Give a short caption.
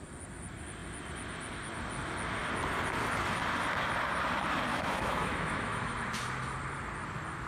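A car passing by on the road.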